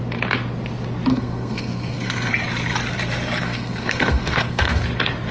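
Pink lemonade poured from a plastic bottle into a glass of whiskey, the glass filling up. A few light clicks and knocks in the second half.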